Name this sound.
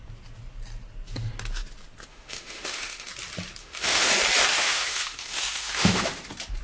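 card wrapper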